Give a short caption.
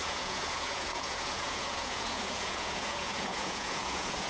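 Steady rushing of a small mountain stream and waterfall over rocks.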